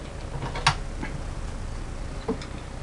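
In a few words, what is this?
hand tools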